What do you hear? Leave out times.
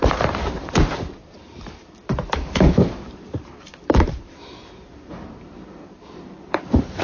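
Cardboard shipping box being handled and bumped close to the microphone: a string of irregular dull thunks.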